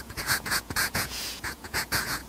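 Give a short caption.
Wooden graphite pencil scratching quietly on lined paper while writing Korean handwriting, a dense run of quick short strokes with tiny gaps between them.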